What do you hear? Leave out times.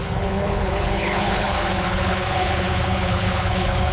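Diesel locomotives pulling a train out of a tunnel, their engines a steady droning hum with a low rumble that grows steadily louder as they approach.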